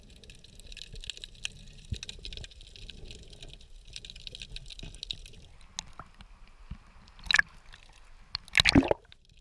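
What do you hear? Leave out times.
Muffled underwater sound heard through a waterproof camera housing: water moving and gurgling around it.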